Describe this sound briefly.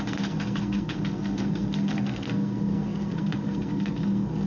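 Paintbrush dabbing up and down on watercolour paper.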